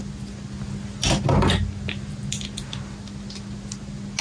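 Small clicks and rustles of things being picked up and handled on a desk, in two brief clusters: one about a second in, and a louder one near the end.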